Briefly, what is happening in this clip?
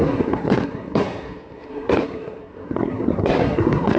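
Fireworks going off without a pause.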